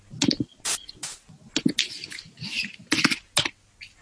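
Scattered sharp clicks at a computer, about eight of them at uneven intervals, some in quick pairs, fairly faint.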